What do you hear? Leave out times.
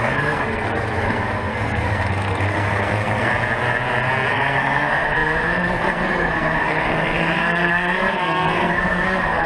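Two-stroke racing kart engine heard from on board the kart.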